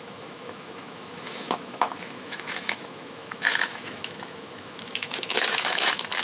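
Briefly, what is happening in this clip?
A plastic gashapon capsule handled and opened.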